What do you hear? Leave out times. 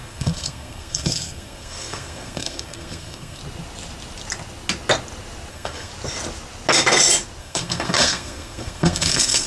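Scattered clinks, knocks and crinkles from hands working a wooden bridge-removal jig and aluminium bubble-foil insulation on an acoustic guitar top.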